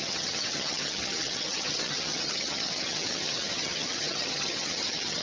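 Heavy rain falling steadily in a storm, a dense even hiss of drops.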